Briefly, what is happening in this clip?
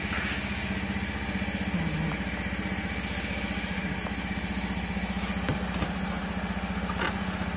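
Honda Scoopy 2013 scooter's single-cylinder engine idling steadily just after a cold start.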